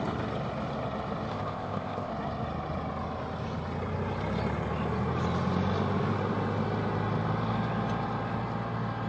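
Sonalika DI 745 tractor's diesel engine running steadily under load as it pulls a tine cultivator through dry soil, growing slightly fainter toward the end as it moves away.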